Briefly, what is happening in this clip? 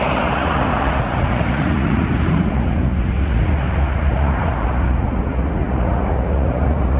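Business-jet turbofans: a high, steady engine whine while taxiing.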